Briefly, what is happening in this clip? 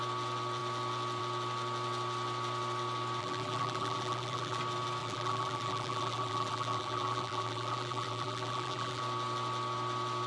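Mill-drill running steadily with a hum and a high whine while its face cutter skims the top of a cast aluminium casting flat.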